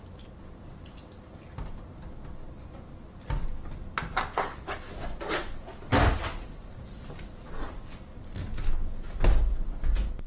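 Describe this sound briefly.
Kitchen clatter: dishes and kitchenware knocked, clinked and set down on a counter in a string of separate sharp knocks.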